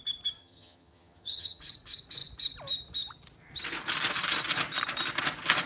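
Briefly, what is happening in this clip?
Francolin (teetar) giving scattered soft, short call notes while foraging, with light clicks and rustles.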